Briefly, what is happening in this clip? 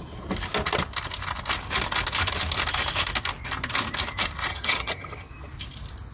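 Small metal screws clicking and jingling as they are pulled from their plastic holder and handled, ready to fix a replacement throttle body.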